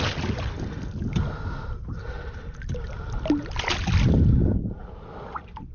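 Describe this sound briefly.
Water splashing and sloshing beside a small fishing boat, with irregular knocks and handling noise, as a hooked fish is brought up and landed.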